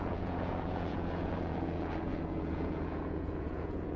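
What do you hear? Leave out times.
Military helicopter flying overhead: a steady drone of rotor and turbine with a low pitched hum.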